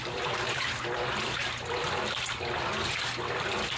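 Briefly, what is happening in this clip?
Colormaq 15 kg top-loading washing machine agitating a load of jeans in its rinse water.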